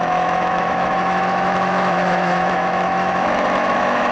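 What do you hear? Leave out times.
A Formula Vee racing car's air-cooled Volkswagen flat-four engine running hard at high revs, heard from the cockpit on track.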